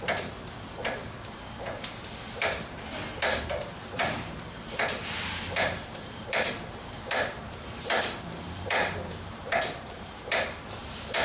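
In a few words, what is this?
wrench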